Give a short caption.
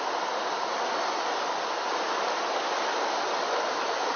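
Steady rush of a flooded creek's running water.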